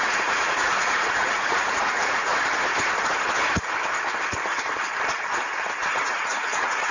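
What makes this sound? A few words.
applause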